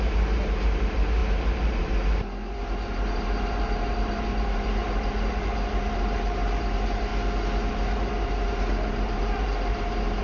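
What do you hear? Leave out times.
A fire engine's engine running steadily, with a deep even rumble, as it drives the pump feeding the firefighters' hoses.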